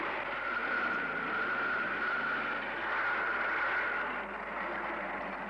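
Steady mechanical whirring of a small motor, with a high whine that holds from about half a second in until nearly four and a half seconds in.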